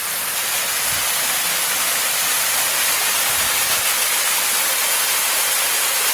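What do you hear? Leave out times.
Water rushing down a narrow stone-stepped channel in a small cascade.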